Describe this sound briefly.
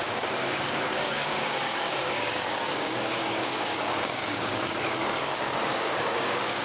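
Engines of a field of thunder stock race cars running on a dirt oval track, a steady, continuous loud sound that does not let up.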